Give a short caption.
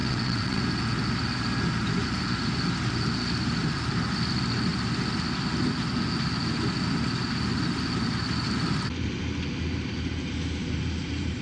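Old tractor engine running steadily, driving a John Deere square baler.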